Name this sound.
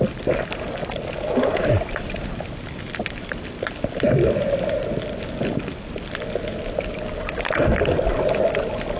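water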